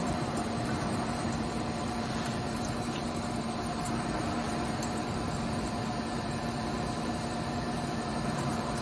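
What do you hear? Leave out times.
CNC lathe running a turning cut under flood coolant.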